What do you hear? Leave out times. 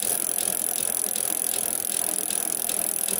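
Bicycle freewheel hub ticking steadily as the rear wheel spins free. The pawls make a rapid, even ticking over a steady hiss.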